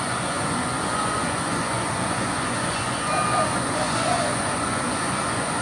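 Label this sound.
ambient noise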